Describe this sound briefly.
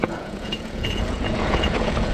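Mountain bike rolling downhill over a loose dirt and gravel trail: tyres crunching over stones, with knocks and rattles from the bike over bumps.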